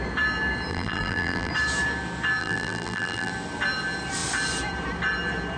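Amtrak P42DC diesel locomotive creeping forward with its bell ringing steadily, about three strikes every two seconds, over the low rumble of its 16-cylinder diesel engine. Two short hisses sound about one and a half and four seconds in.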